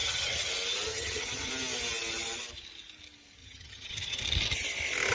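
Angle grinder cutting through a rusted steel rocker panel, a loud steady whine and grinding. About two and a half seconds in it comes off the metal and winds down, then runs up again briefly and cuts off suddenly just before the end.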